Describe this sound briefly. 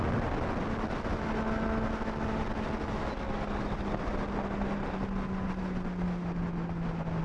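Yamaha sport motorcycle's engine at highway speed under a steady rush of wind noise.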